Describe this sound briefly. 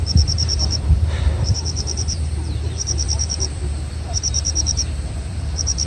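A cricket chirping in regular bursts.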